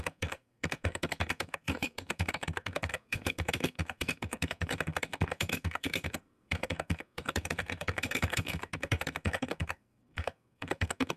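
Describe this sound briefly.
Rapid keypress clicks of typing on a phone's on-screen keyboard, coming in dense runs broken by a few short pauses.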